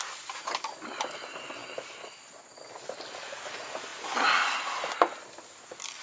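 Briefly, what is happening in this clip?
Scattered light clicks, knocks and rustles of someone moving about and handling things under a truck, over a faint, steady high-pitched whine.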